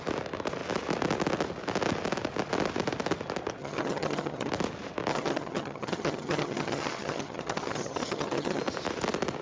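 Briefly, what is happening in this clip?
Fireworks and firecrackers going off in a dense, continuous barrage of crackles and bangs, many overlapping, with no let-up.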